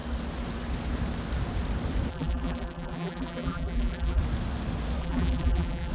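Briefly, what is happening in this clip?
Low, steady rumble of a vessel under way at sea, with a faint steady hum, mixed with wind buffeting the microphone.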